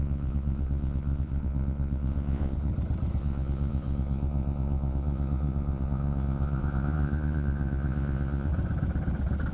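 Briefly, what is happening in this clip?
Yamaha Road Star Warrior 1700's big air-cooled V-twin running at low speed with a steady, pulsing exhaust note.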